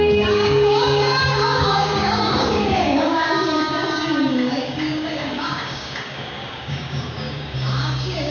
Daren St., Tamsui Dist., Taiwan - Folk party
Folk Evening party, Dinner Show, Host
Zoom H2n MS+XY
New Taipei City, Taiwan, 22 June 2015, 19:52